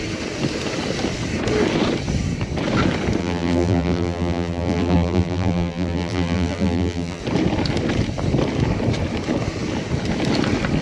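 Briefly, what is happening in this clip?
Mountain bike riding down a dirt singletrack: tyres rolling over dirt and roots, and the chain and frame clattering over bumps, with wind buffeting the microphone.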